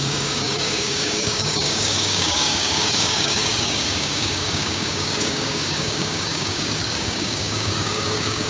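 Z-scale model freight train of hopper wagons running past on the track: a faint, steady whir and hiss of its wheels and small electric motor, a little louder about two to three seconds in as the wagons pass close.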